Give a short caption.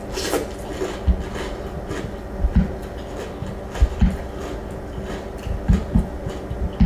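Cereal in milk being eaten: scattered wet chewing and slurping sounds, with a wooden spoon scooping and stirring in a glass bowl of milk.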